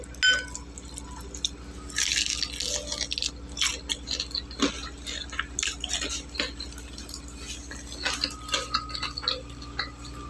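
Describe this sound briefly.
A person eating at close range: chewing with many scattered small clicks and taps.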